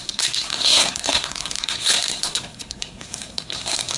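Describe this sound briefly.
Foil wrapper of a baseball card pack being torn open, crinkling as it is pulled apart and the cards are slid out.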